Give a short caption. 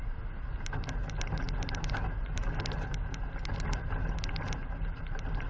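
Outdoor rooftop city camera's microphone picking up a loud, steady low rumble.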